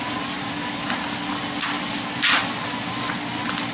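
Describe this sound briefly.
Sheets of paper rustling as handheld signs are swapped, in three short bursts with a couple of small clicks between, over a steady low hum.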